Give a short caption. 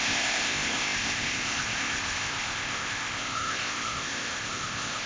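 Sawmill band saw running and cutting a slab off a log: a loud, steady rushing noise of the blade through the wood, without a break.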